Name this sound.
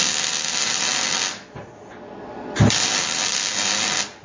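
MIG welder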